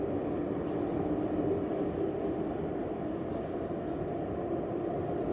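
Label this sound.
subway train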